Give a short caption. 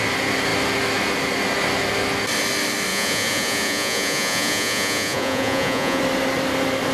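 CNC grinding machine grinding the steps of a step drill: a steady machine hum with several held tones over a hiss.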